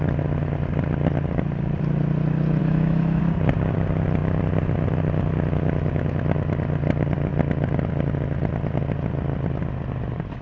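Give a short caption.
KTM 790 Duke's parallel-twin engine under way.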